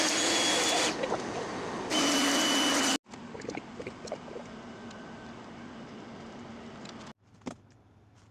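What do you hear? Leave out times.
A hand-held power tool's motor running with a steady high whine over loud hiss.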